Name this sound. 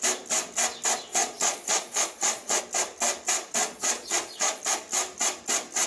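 spray bottle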